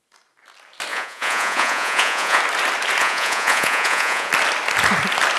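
Audience applauding, starting about a second in after a moment of near silence.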